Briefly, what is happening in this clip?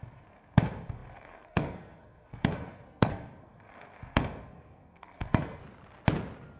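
Fireworks shells bursting overhead.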